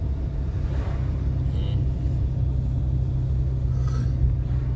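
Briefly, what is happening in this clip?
Steady low drone of a car's engine and tyres heard from inside the cabin while driving.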